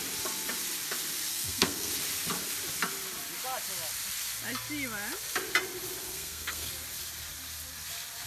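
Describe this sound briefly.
Pelmeni sizzling as they fry in oil in a wide pan over charcoal, with a metal ladle scraping and clicking against the pan as they are stirred.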